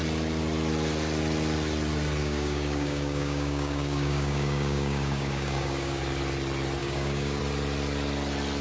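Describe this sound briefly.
Kubota 5501 and New Holland 3600 diesel tractor engines running hard under full load as the two tractors, chained together, pull against each other.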